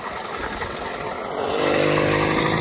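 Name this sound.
motorized bike engine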